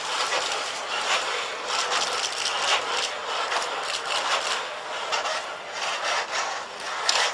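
Kawada HRP-4 humanoid robot walking: a dense mechanical whirring and clicking from its geared electric joint motors, with a sharper click near the end.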